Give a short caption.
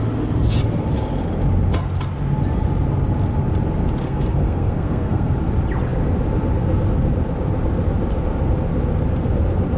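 Steady city street traffic noise heard from a bicycle on a roadside cycleway.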